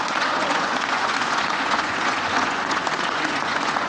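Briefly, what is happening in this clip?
Members of the House of Representatives applauding in the chamber, many hands clapping in a dense, steady patter.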